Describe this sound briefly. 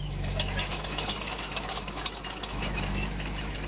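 Komatsu D20A crawler bulldozer's diesel engine running steadily while its steel tracks and the stone clank and rattle constantly.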